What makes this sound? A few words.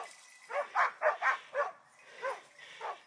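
dog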